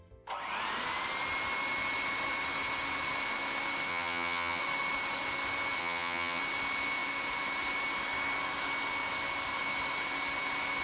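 Electric hand mixer beating cheese cream into whipped cream. It switches on about half a second in, its whine rising quickly as the motor spins up, runs at a steady speed, and cuts off near the end.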